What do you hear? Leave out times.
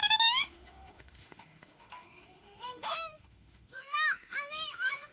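Children's voices shouting and calling out while playing.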